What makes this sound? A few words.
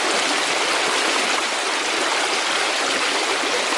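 running water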